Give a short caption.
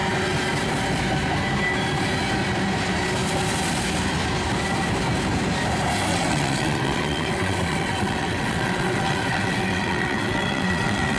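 Freight cars (tank cars and covered hoppers) rolling past close by: the steady rumble of steel wheels on rail, with faint thin high-pitched tones ringing over it. The sound holds at an even level throughout.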